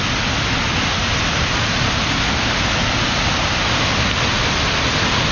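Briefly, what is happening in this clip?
Waterfall pouring from a concrete outlet down a rocky slope: a steady rushing of falling water that grows gradually louder and brighter as it is approached.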